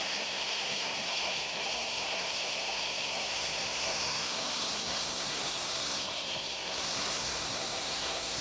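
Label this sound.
angle grinder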